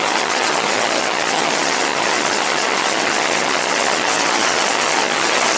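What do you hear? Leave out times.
Chaudière River falls in high water: a steady, loud rush of heavy water pouring over the falls.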